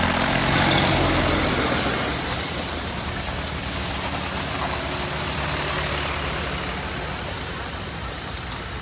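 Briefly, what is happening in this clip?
Vintage tractor engines running at low speed as tractors drive past one after another on a dirt track.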